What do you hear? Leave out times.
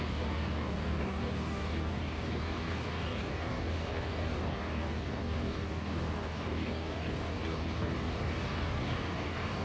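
Quarter midget's small single-cylinder engine running at a steady speed, heard up close from on board the car, under a steady rush of wind and road noise.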